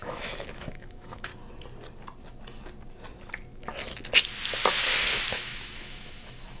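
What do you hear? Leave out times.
Biting and chewing juicy pineapple flesh without hands: wet, crunchy mouth sounds with many small clicks.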